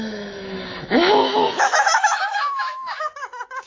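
A young woman's long, drawn-out 'ohhh' of delight, falling slowly in pitch, breaks about a second in into a high rising squeal, then excited laughter.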